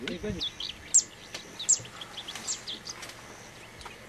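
Wild birds calling over grassland: a run of short high chirps, with two loud, sharp, downward-sliding calls about one and two seconds in. A person's voice is heard briefly at the start.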